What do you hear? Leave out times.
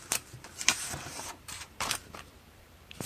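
Comic book pages being turned: a short tick.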